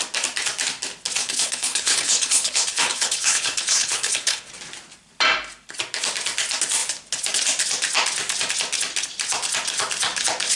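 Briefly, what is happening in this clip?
A deck of Lenormand cards being shuffled by hand: a fast, steady patter of card edges clicking and sliding against each other.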